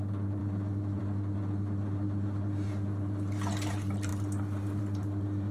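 Electric potter's wheel running with a steady low hum as it spins the pot, and a short wet squelch of slip-covered hands on the clay a little past halfway.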